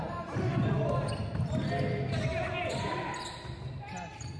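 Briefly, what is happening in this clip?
A basketball bouncing on a wooden court in a large, echoing sports hall, under near-constant talking from people close by.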